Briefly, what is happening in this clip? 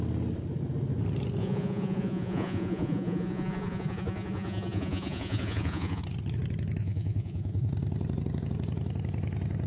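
2007 Harley-Davidson Dyna Street Bob's V-twin through Vance & Hines Short Shots exhaust, ridden around at low speed.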